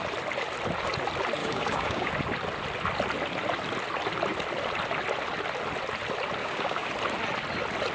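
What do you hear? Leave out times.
Steady trickling and splashing of water streaming off a fishing net as it is hauled up out of shallow floodwater.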